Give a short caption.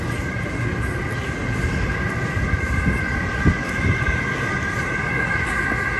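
City street ambience with a low traffic rumble.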